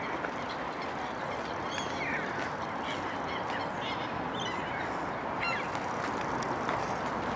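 Short, scattered calls of waterbirds over a steady background hiss, with one falling call about two seconds in and a quick cluster of calls near the middle.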